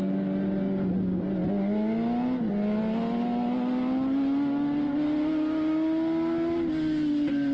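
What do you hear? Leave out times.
Legend race car's Yamaha motorcycle engine, heard from inside the cockpit during a race.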